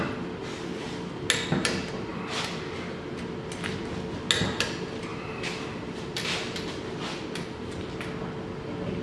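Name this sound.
wrench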